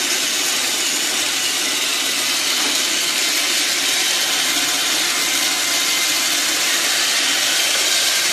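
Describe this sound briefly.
iRobot Roomba robot vacuum running: a steady, even whirring hiss from its motor and brushes that does not change in level.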